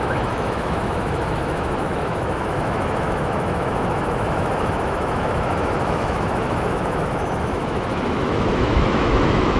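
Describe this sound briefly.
Ocean surf washing over rocks, a steady rushing noise.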